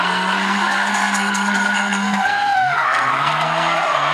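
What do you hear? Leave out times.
Drifting cars sliding through a corner.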